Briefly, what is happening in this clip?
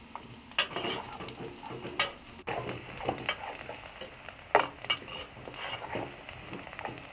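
Food sizzling as it fries in a cooking pot while a metal spoon stirs it.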